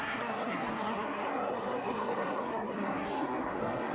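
Jet noise from a Kawasaki T-4 of the Blue Impulse display team flying with its smoke on: a steady rush, with voices of the crowd faintly under it.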